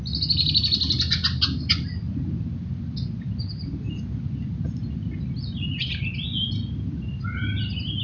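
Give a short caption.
Songbirds chirping and singing.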